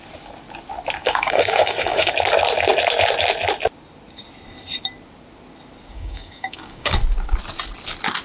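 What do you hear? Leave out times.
Plastic cling film crinkling and rustling over a glass bowl, and a wire whisk clattering against the glass as lemon curd is stirred.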